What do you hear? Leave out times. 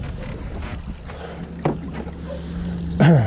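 Mercury outboard motor running steadily at trolling speed, a low even hum.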